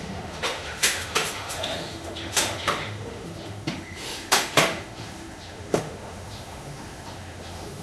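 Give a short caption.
Xiangqi pieces clicking on a wooden board and against one another as they are moved and handled, with the tap of a chess clock being pressed: about a dozen sharp clicks at irregular intervals.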